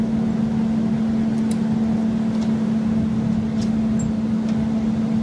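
A steady machine hum holding one constant tone, with a few faint light metallic clicks as the golf cart's leaf spring is worked loose from the axle.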